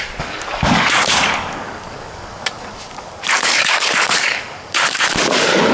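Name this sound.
rifle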